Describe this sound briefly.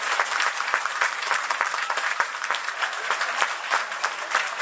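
Crowd of football supporters clapping.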